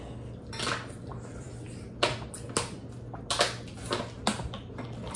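Crab leg shells being cracked and snapped apart by hand to get the meat out: about half a dozen sharp, irregular cracks, most of them in the second half.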